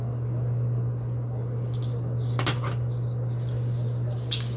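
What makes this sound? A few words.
fishing tackle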